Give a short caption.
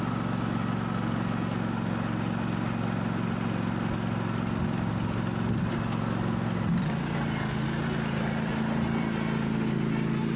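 Kubota G2000 lawn tractor's 20 hp V-twin gas engine running steadily.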